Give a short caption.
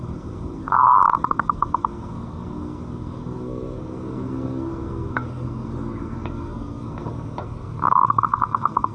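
Zebra dove (perkutut) cooing.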